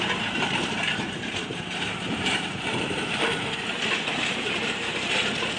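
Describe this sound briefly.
Tractor pulling a disc harrow through the soil: a dense metallic clanking and rattling of the harrow discs.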